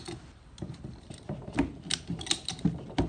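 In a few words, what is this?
pipe cutter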